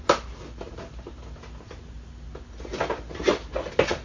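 Cardboard Funko Pop box and its plastic insert being opened and handled: one sharp click about a third of a second in, then a quick run of scratchy clicks and rustles near the end.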